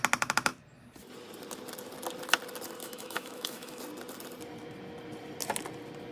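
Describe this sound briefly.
Spoon stirring cut okra and spices in a plastic tub, with scattered clicks of the spoon against the plastic and two short bursts of rapid rattling clicks.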